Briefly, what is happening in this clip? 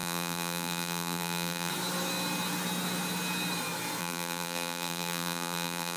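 Electric motors and propellers of a small remote-controlled half-sphere flying craft, running steadily in flight: a constant whir with a high whine that wavers slightly in pitch as the throttle changes.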